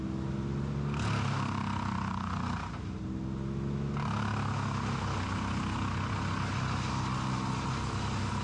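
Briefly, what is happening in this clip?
Ford-powered Bandit wood chipper running at full throttle and chipping brush, with a steady engine note and the hiss of chips blowing out.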